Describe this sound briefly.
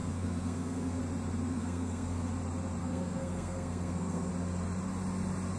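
Komatsu long-arm amphibious excavator's diesel engine running steadily as it digs.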